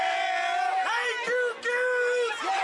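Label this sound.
crowd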